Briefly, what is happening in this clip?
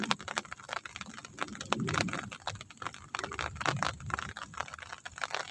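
Light rain: scattered drops tapping close by, faint and irregular.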